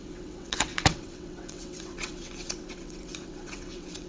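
Tarot cards being shuffled by hand: a run of soft clicks and flicks of the cards, two sharper clicks about a second in. A steady low hum runs underneath.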